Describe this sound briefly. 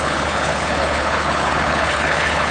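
Engines of vintage construction machinery, a cable-operated shovel excavator and the machines around it, running steadily as the shovel works gravel beside a truck.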